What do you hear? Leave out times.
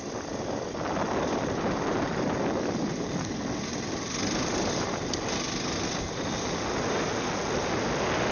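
Trasher 520 quad bike's engine running under way, mixed with wind buffeting the microphone.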